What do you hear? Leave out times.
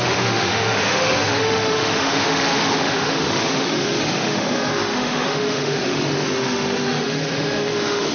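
Several street stock race cars' engines running together at racing speed, overlapping, their pitch rising and falling as they rev up and ease off.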